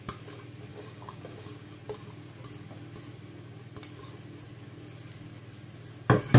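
Sliced onions frying in hot oil in a pot with a light sizzle, a wooden spoon stirring and scraping with small scattered clicks. Two loud sharp knocks come near the end.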